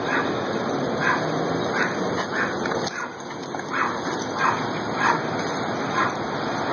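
A dog giving short, repeated yips and whines, roughly one a second, as it chases and snaps at the spray from a garden hose.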